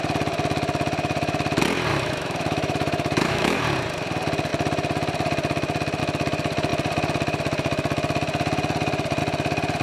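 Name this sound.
motorcycle engine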